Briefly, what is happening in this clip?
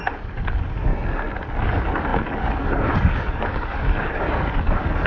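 Wind buffeting the microphone over the low rumble and irregular knocks and rattles of a mountain bike riding a rough trail.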